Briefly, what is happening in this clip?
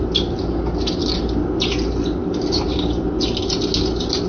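Hard-boiled eggs, already cracked and soaked in cold water, being peeled by hand in a stainless steel bowl: irregular small crackles of shell coming away, with light drips and splashes of water.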